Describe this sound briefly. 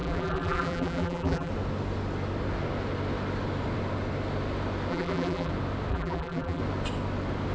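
Yamaha Mio scooter's single-cylinder four-stroke engine running steadily under way.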